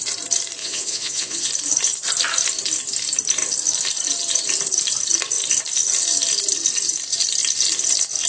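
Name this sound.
sizzling oil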